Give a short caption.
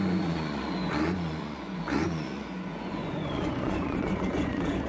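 Mitsubishi 6D15 six-cylinder turbocharged diesel engine running.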